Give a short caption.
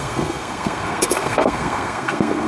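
Needle-nose pliers gripping and bending the metal connector strips of a Dyson V10 lithium-ion battery pack: a handful of small, sharp metallic clicks.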